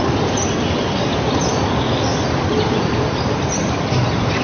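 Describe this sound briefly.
Outdoor ambience in trees.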